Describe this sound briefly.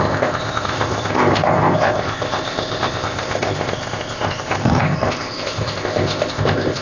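Indesit front-loading washing machine spinning with a heavy, unbalanced load, a brick among the clothes, which bangs and clatters against the drum in a continuous irregular racket while the cabinet rattles.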